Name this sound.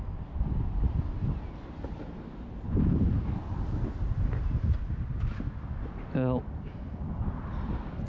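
wind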